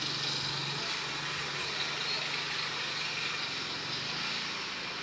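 Steady low mechanical hum under an even hiss of background noise, like a running motor or engine.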